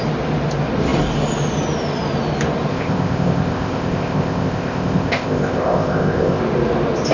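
Keikyu 1000-series train (set 1033) heard from inside, standing just before pulling away: a steady low hum from its onboard equipment, with a few sharp clicks and a short falling whistle about a second in.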